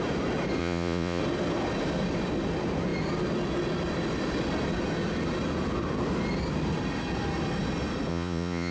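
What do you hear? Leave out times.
An empty flat-car freight train rolling past at speed: a steady, loud rumble and rattle of steel wheels on rail.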